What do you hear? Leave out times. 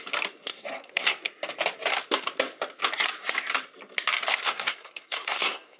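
Plastic housing of a laptop docking station clicking and cracking in a quick, irregular run as it is pried and pulled apart by hand, its clips and seams giving way.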